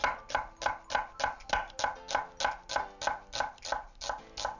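Chef's knife thinly slicing an onion on a wooden cutting board: an even run of chops, about three a second.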